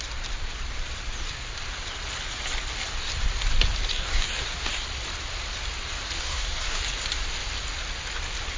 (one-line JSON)
{"title": "Radojewo, Poligonowa road - corn field", "date": "2015-09-25 11:15:00", "description": "(binaural) standing in a wilted corn field among on a breezy day. The leaves rub against each other in the wind making a sort of wooden, very dense rustle. distorted at times. (sony d50 + luhd pm1bin)", "latitude": "52.50", "longitude": "16.94", "altitude": "110", "timezone": "Europe/Warsaw"}